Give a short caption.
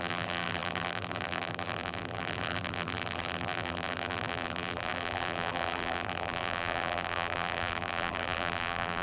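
Boeing 777-300ER's two GE90-115B turbofans at takeoff power on the takeoff roll: a loud, steady jet roar.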